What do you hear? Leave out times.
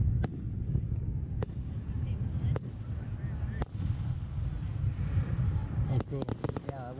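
Aerial fireworks shells bursting: a series of sharp booms and crackles at irregular intervals over a steady low rumble.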